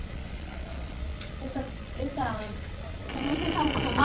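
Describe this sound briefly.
Scattered sharp clicks and knocks from a wooden plank door's lock and latch being worked by hand, with faint voices in the background.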